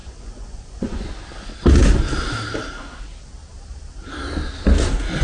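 Footsteps on the fire-damaged wooden floor of an empty room: a light knock about a second in, a heavy thud about two seconds in, and another knock near the end.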